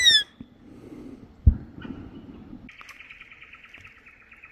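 A short, loud, high-pitched animal call that rises and falls in pitch, then a single thump about two seconds in, followed by a fast buzzing trill lasting about two seconds.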